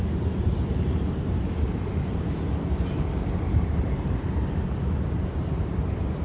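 Low, steady rumble of a diesel train approaching across a steel railway bridge.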